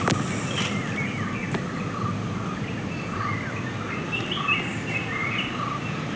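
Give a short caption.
Small birds chirping in short, scattered calls over a steady low background noise.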